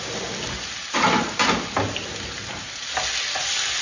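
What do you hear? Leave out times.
Straw-cut potatoes sizzling in hot oil in a frying pan, just added, with a steady high hiss.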